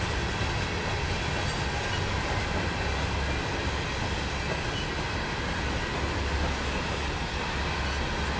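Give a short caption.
Loaded covered hopper cars of a freight train rolling by at speed: a steady rumble of steel wheels on the rails, with a thin high squeal from the wheel flanges on the curve.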